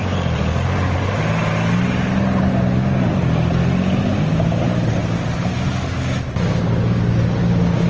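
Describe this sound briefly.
Tracked BVP (BMP) infantry fighting vehicle driving over rough dirt, its diesel engine revving up and down again and again with a steady rush of track and running-gear noise.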